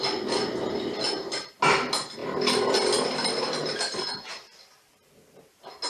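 Hand tap cutting a thread in metal, driven by a tapping stand's handwheel: a scraping, squeaky grind with a sharp click a little under two seconds in and a short pause about two-thirds of the way through.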